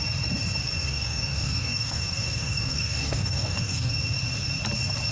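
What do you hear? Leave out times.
A steady, high insect drone holding one pitch without a break, over a low constant rumble of outdoor ambience.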